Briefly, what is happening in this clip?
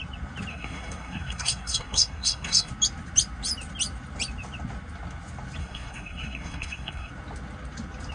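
Newly hatched chicks and ducklings peeping in many short, repeated chirps over a low steady hum.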